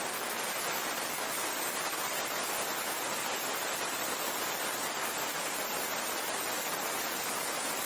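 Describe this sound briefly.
Steady hiss of Han's Laser fiber laser cutters cutting thin stainless steel sheet, the cutting heads' gas jet and spark spray running without a break.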